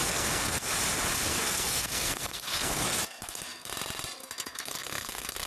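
Gas heating torch with a big heating tip burning with a steady hissing rush. About three seconds in it turns to a rapid crackling as the flame plays on the bent steel plow extension to heat it for straightening.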